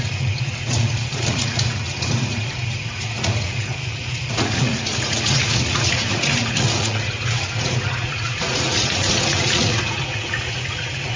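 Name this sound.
water tap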